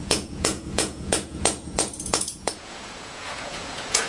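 Claw hammer driving a resilient ceiling mount up into a pre-drilled hole in a concrete slab: sharp, even strikes about three a second, then a few lighter, quicker taps that stop under three seconds in.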